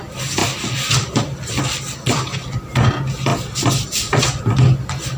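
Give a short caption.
Hands rolling strands of bread dough on a plastic mat: soft rubbing with irregular light knocks.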